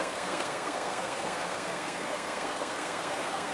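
Steady hiss of water, even and unbroken.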